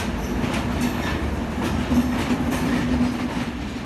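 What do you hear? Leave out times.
Train running on rails, heard from aboard: a steady rumble with the clickety-clack of wheels over rail joints.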